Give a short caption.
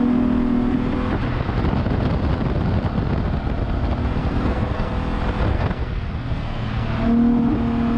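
Onboard sound of a BMW E36 Spec3 race car's straight-six at racing speed, heard from the cockpit.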